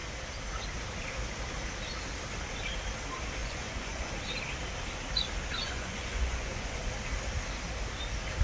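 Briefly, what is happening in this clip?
Steady outdoor background noise, a low rumble under a soft hiss, with a few faint, short high bird chirps scattered through it.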